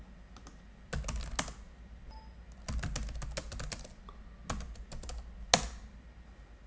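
Typing on a computer keyboard in short bursts of keystrokes with pauses between them, and one harder key stroke a little past the middle.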